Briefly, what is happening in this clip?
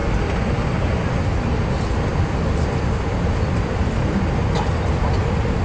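Steady low rumble of an airliner cabin's air and engine noise, with indistinct murmuring of passengers' voices over it.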